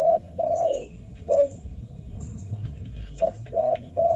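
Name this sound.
dove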